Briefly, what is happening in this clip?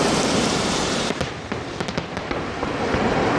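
Aerial fireworks display: shells bursting in rapid succession, sharp bangs over long swells of overlapping explosions and crackle.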